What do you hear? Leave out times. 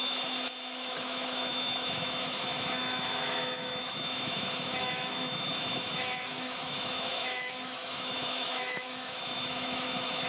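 A few clicks.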